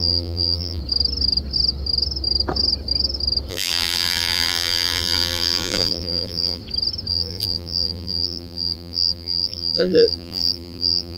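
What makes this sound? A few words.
cricket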